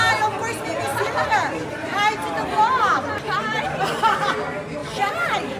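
People chatting, several voices overlapping in a large, echoing church hall.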